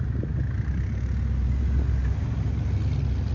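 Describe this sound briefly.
A vehicle engine running steadily at low revs.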